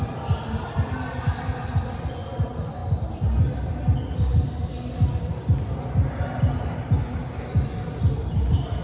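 Basketballs bouncing on a gym floor in quick, irregular thumps, with voices in the hall.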